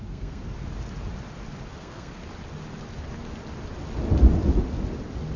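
Steady heavy rain falling, with a low rumble of thunder swelling about three and a half seconds in.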